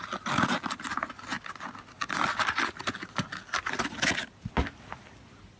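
Paper and card shoe insert rustling and scraping against the leather as it is pushed into a sneaker, in a quick run of crinkles and small clicks, with one short sharp knock near the end before it goes quiet.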